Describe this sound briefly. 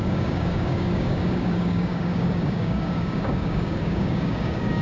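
Inside the cabin of a tuned, turbocharged Seat Ibiza Cupra at sustained high Autobahn speed: a steady engine drone under heavy wind and tyre noise, with the engine note drifting slowly up and down.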